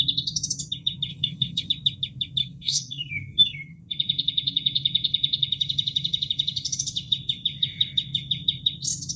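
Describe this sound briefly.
Kapas tembak bird singing: long, fast rattling trills alternating with quick runs of separate sharp, clipped notes, repeated over and over.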